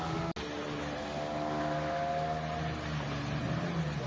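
Calon Gloria outboard motor running at speed on an inflatable boat, a steady engine note over splashing water. The sound cuts out for an instant about half a second in. Near the end the engine pitch dips and comes back up.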